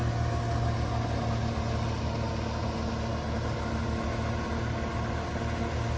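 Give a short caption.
New Holland 3630 tractor engine running steadily under load as it drives a straw reaper, which cuts the wheat stubble and blows chopped straw into the trolley.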